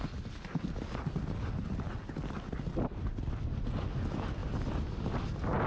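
Hoofbeats of ridden horses on a trail, many irregular strikes, with wind rumbling on the microphone.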